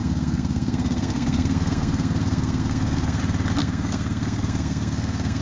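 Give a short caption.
Lawn tractor engine running steadily under load as the tractor pushes a plywood plough blade through snow.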